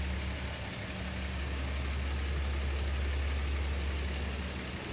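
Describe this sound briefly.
2007 Dodge Ram 3500's 6.7-litre Cummins turbo-diesel idling steadily, its exhaust giving a deep, even drone.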